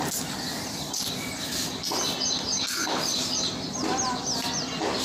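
Fingernails picking through a boy's hair for nits, giving short sharp clicks about once a second. Birds chirp faintly in the background, a run of quick high chirps in the middle and a few falling chirps later on.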